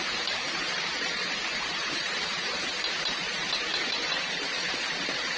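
Light clicks of a utensil against a frying pan as fried potato strips are lifted out: one just after the start, then a quick run of about six around the middle, over a steady hiss.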